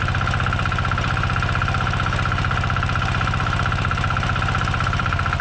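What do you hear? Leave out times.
Belt-driven abaca fiber stripping machine running loudly and steadily as abaca stalks are pulled through it to strip the fiber.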